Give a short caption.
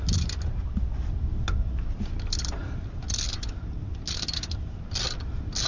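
Ratchet wrench with a 15 mm socket clicking in repeated short strokes, backing out the belt tensioner bolts on a GM Vortec LS-style engine.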